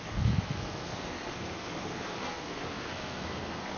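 Steady outdoor background hiss, with a brief low rumble about half a second in.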